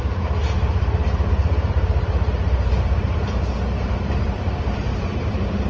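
Diesel locomotive's engine, a DE10, running with a steady low throb as it moves slowly along the station tracks.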